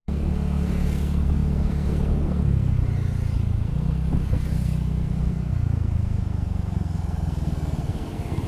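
Motor scooter being ridden on a road: its engine running, the pitch shifting a few times as the speed changes, with wind and road noise over it.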